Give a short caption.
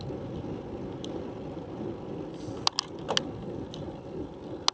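Bicycle climbing a steep paved road, heard from a camera strapped to the handlebars: a steady low rumble of tyres and drivetrain.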